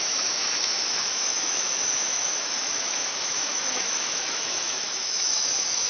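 Insects in a steady, high-pitched chorus, faint and continuous.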